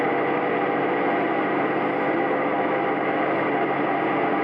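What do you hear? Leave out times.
Diesel railcar heard from inside the cabin, pulling away from a station: a steady engine drone whose pitch rises slowly as the train gathers speed.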